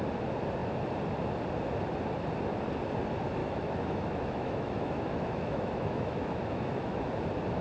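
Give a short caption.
River rapids rushing steadily over stones, a loud, unbroken wash of whitewater.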